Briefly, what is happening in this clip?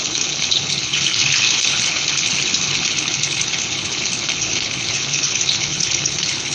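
Potato-and-semolina fingers shallow-frying in hot oil in a frying pan: a steady sizzle with scattered pops and crackles, as more fingers are laid into the oil.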